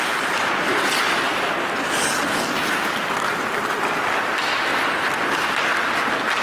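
Ice hockey rink ambience during play: a steady hiss of noise with faint scrapes and taps of skate blades and sticks on the ice.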